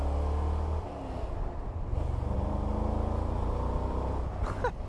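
1982 Jeep CJ7's 5.7-litre V8 engine running under way; the sound drops off briefly about a second in, then climbs in pitch as the engine pulls.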